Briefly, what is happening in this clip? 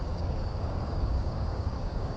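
Steady high-pitched chorus of crickets in the field, one unbroken drone, over a low rumble of outdoor noise, with a few faint chirps and ticks.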